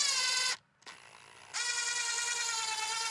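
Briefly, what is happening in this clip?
Power drill driving GRK self-drilling trim screws into a PVC door jamb: a short run of the motor's whine, a pause.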